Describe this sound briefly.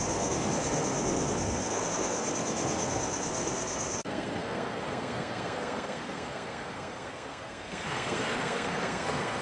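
Small waves breaking and washing up on a sandy beach, with wind on the microphone.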